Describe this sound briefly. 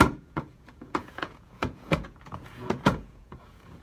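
Irregular knocks, thunks and clatters of things being handled and set down close by, about twenty in all.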